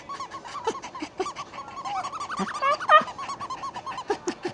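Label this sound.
squeaky toy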